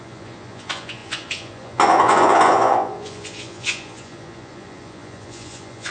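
Black plastic garlic press in use over a glass bowl: a few light clicks and taps, then about a second of loud crunching as a garlic clove is squeezed through, followed by two more single taps.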